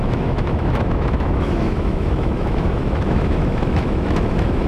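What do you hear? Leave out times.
A vehicle's engine drones steadily while on the move, with wind buffeting the microphone. The engine pitch drifts a little up and down as the speed changes.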